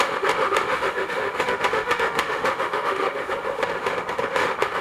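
Wooden chopsticks stirring freshly poured beaten egg in fast circles in a hot nonstick frying pan, clicking and scraping rapidly against the pan. A steady hiss runs underneath.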